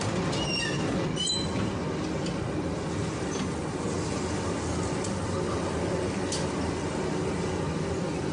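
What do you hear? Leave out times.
Steady roar of a commercial kitchen's extractor hood and grill.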